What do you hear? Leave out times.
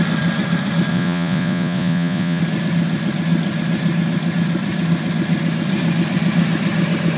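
1968 Chevelle Malibu's stack-injected engine idling steadily, with no revving.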